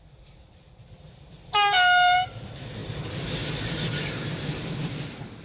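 A pair of electric locomotives sounds its horn in one short, loud blast of about half a second, then rushes past with a swelling rumble that fades away.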